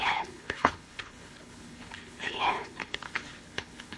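Close-mic whispering: two soft breathy whispered phrases about two and a half seconds apart, with small sharp mouth clicks scattered between and after them.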